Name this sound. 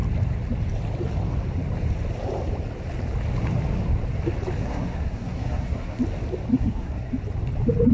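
lapping water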